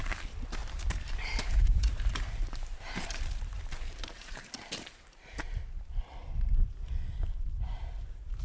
Aufstieg zum Restipass 2627 Meter
Aufstieg, eigenartige Steinformatonen, Einschlüsse von Quarz, sehr hoch alles, Wetter geeignet, gute Sicht, Archaik pur